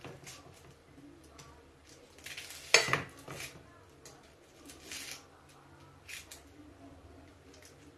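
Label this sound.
utensil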